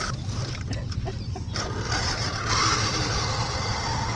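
Electric motor and gears of a scale RC crawler truck whirring as it climbs a dirt slope, growing louder from about two seconds in.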